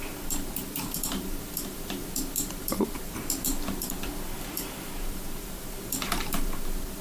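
Computer keyboard keys and mouse buttons clicking at irregular intervals, over a faint steady low hum.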